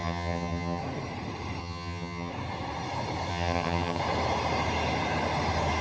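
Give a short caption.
An HXD3C electric locomotive hauling a train of green passenger coaches passes close by.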